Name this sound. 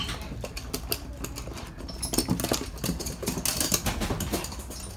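dog claws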